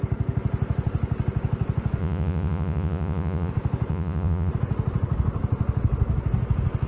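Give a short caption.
An engine running steadily at an even speed, with a fast, even beat of firing pulses throughout.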